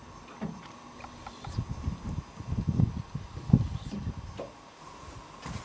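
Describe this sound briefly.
Wind and water around a small fishing boat, an uneven low rumble.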